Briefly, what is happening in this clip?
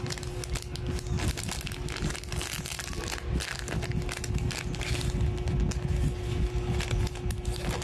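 Thin plastic packaging crinkling and crackling irregularly as hands handle a sleeve of dual-tip highlighter pens and slide the pens out of it.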